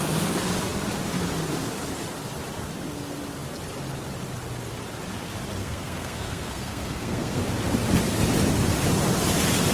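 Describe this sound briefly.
Sea surf surging and breaking over shoreline rocks in a heavy swell.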